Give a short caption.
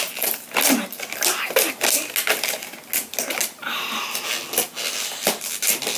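Cardboard box packaging being cut and pried open by hand.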